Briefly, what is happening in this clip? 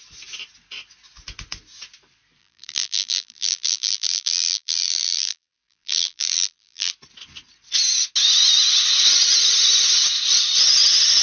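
Electric drill boring a hole into a wooden block: several short bursts.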